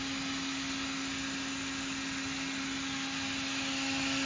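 Stick vacuum cleaner running steadily: a hum at one pitch over a hiss of air, getting a little louder near the end.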